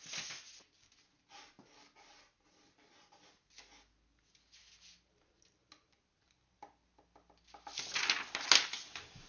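Paper rustling and a pencil scratching across paper in short strokes, faint in the middle and with a louder run of rasping strokes near the end.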